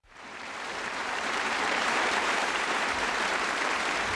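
Audience applauding, swelling up over the first second and then holding steady.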